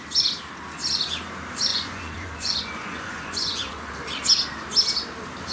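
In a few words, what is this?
house sparrow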